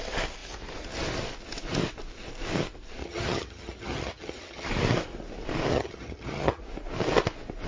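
Close-miked chewing and crunching of mouthfuls of dyed shaved ice, an irregular run of crisp crunches several times a second.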